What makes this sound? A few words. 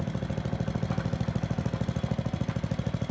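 go-kart engine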